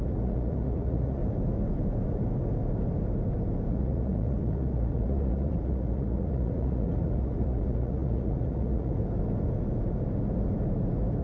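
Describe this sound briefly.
A car driving at steady freeway speed: an even, low rumble of tyre and wind noise that does not change.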